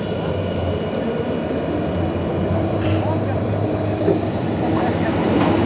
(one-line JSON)
{"title": "Antwerpen, Belgique - Linkeroever ferry", "date": "2018-08-04 14:45:00", "description": "The Linkeroever ferry, crossing the Schelde river. The boat is arriving, people go out and in essentially with bicycles, and the boat is leaving.", "latitude": "51.22", "longitude": "4.40", "altitude": "2", "timezone": "GMT+1"}